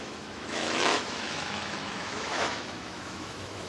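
Super Late Model dirt-track race car engine running at speed on the track, swelling as a car passes about a second in, with a smaller rise a little after two and a half seconds.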